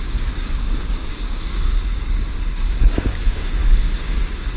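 Wind buffeting the microphone with a rough, uneven rumble, over waves washing against the jetty rocks.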